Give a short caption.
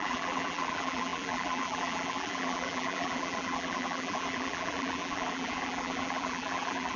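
Electric motors and circular saws of an aerated-concrete cutting line running steadily through a gas-concrete block: a dense, hissing cutting noise with a constant whine.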